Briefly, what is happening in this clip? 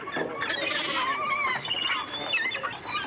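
A flock of gulls calling: many short, harsh calls overlapping one another, bending up and down in pitch.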